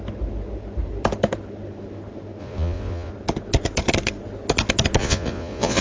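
Typing on a computer keyboard: two or three keystrokes about a second in, then quick runs of keypresses from about three and a half seconds in.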